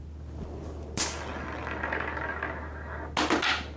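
A steel ball is let go with a sharp click about a second in, then rolls along the rail for about two seconds. Near the end comes a quick cluster of sharp metallic clacks as it strikes the magnet and the row of steel balls, a magnetic-rail collision that knocks the end ball on.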